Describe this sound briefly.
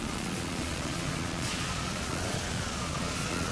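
Steady hiss of a motor vehicle's engine and road noise.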